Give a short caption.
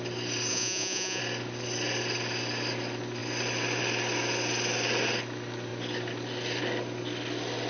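Gouge cutting a spinning cocobolo blank on a wood lathe.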